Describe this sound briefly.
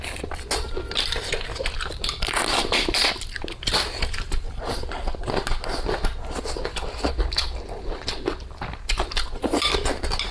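A person chewing and crunching food close to a clip-on microphone: many sharp clicks and crackles, a mukbang-style eating sound.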